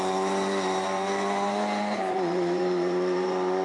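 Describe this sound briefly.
Lada rally car engines revving hard through the gears.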